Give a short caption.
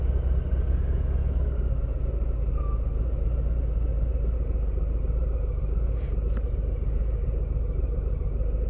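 Harley-Davidson V-twin motorcycle engine running under way.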